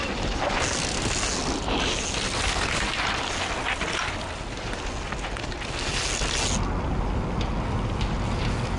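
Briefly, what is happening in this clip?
Mountain bikes descending a steep, loose dirt trail: knobby tyres crunching and skidding over dirt and rocks, with the bikes clattering and rattling over bumps. The sound changes abruptly a few times.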